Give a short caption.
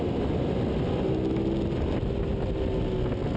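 Sport motorcycle engine at track speed, its pitch rising and falling several times as it accelerates and backs off through the corners, under a steady rush of wind on the bike-mounted microphone.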